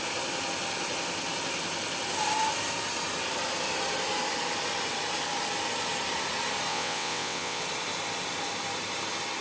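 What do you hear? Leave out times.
Band sawmill running, its blade steadily cutting through a thick hardwood slab.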